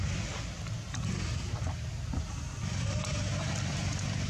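Low rumbling noise on the microphone of a moving handheld camera, with a few sharp clicks and a short high squeak about two and a half seconds in.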